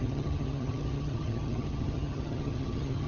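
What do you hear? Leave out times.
Light helicopter in cruise flight heard from inside its cabin: a steady, loud engine and rotor drone with a rapid low flutter, and a thin steady whine above it.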